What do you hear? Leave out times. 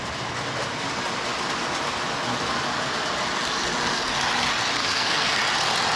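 Lionel toy train running on its track.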